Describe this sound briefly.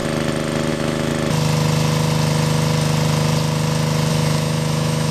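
Small engine-driven portable water pump running steadily under load, with the thick jet of water from its outlet hose gushing and splashing.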